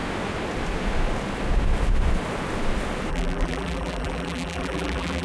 Summer Beach Storm (2)
Ambient recording of waves breaking on the beach at Bournemouth, UK during storm August 2021. Stereo recording 120degrees separation which produces quite a lot of wind noise. Recorded on Zoom H4n Pro using the built in mics.
beach, Bournemouth, cliff, coast, field-recording, ocean, sea, storm, surf, United-Kingdom, waves, wind